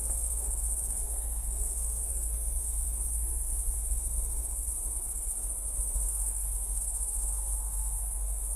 amb forest night
Ambience of a forest in the village Pontoiraklia, Kilkis in Greece, recorded during a summer night.
ambience, atmo, atmos, atmosphere, background, background-sound, field-recording, forest, moon, night, outdoor, soundscape